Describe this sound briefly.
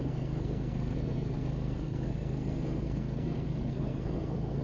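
Motorcycle engine running at a steady cruising speed while riding.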